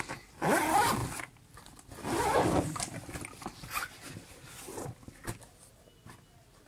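Zipper on a fabric school bag being pulled in two quick strokes, about a half and two and a half seconds in, followed by lighter rustling and small clicks of items being handled.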